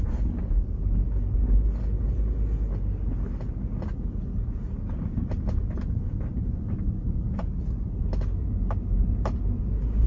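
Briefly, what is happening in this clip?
Car driving, heard from inside the cabin: a steady low rumble of road and engine noise.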